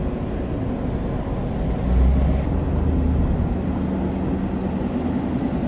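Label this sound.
SUV engine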